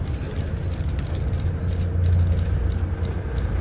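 Steady low hum of a boat's engine running, heard from aboard.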